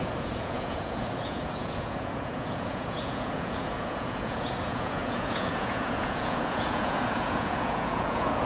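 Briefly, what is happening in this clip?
TTC subway train running along the track with a steady rumble of wheels on rail.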